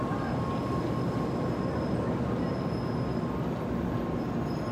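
Shinkansen train pulling out of the station, its cars rolling past the platform with a steady rumble and faint high-pitched tones that come and go.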